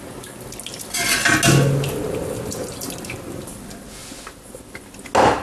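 A metal ladle stirring and lifting soup in a stainless steel pot: a liquid slosh and pour about half a second in, then two sharp clinks of the ladle against the pot near the end.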